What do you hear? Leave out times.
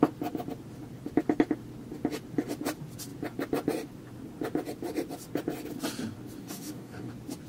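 Mechanical pencil sketching on paper: bursts of quick, light scratchy strokes separated by short pauses.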